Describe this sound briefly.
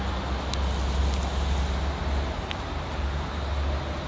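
Low, steady outdoor rumble with a few faint ticks, and no speech.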